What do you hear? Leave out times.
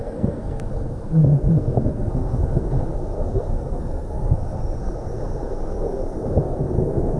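Underwater ambience picked up by a camera housing in a deep diving pool: a steady low rumble and gurgling of water.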